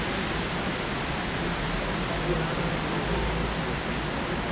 cologne, bruesseler platz, in front of church - wind in trees, night
autumn night, wind in the trees at brüsseler platz, köln
4 November 2010, 23:40